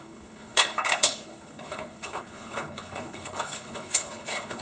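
Bolts being fitted back into the metal engine cover of a Briggs & Stratton small engine: light metallic clinks and clicks, with a quick cluster of louder ones about a second in, then scattered softer ticks.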